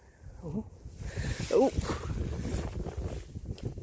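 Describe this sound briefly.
Gloved hands pressing and crumbling apart a clump of earth.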